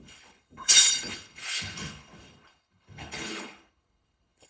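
Drywall being pried and pulled off the bottom of a wall, breaking away in a few separate scraping, crunching pulls, the loudest about half a second in.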